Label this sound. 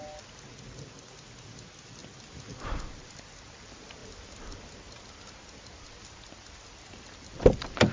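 doorbell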